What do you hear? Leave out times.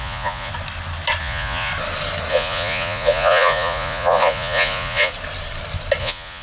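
Raw meat chunks being spooned into a metal pot of stew over a campfire.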